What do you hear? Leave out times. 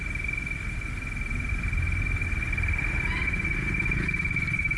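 Motorcycle ride heard from the rider's camera.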